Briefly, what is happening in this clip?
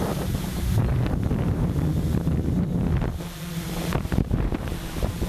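Quadcopter motors and propellers heard from a camera on board, a steady hum that shifts as the craft turns, with wind buffeting the microphone.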